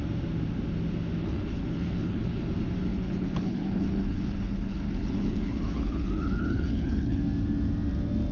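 Boeing 737-800's CFM56 jet engines heard inside the cabin: a steady, heavy rumble. A few seconds in, a whine rises in pitch and then levels off near the end as the engines spool up.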